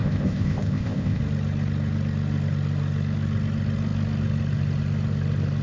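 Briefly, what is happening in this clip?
Supermarine Spitfire fighters' piston aero engines running steadily at low power as the planes taxi, an even, deep drone.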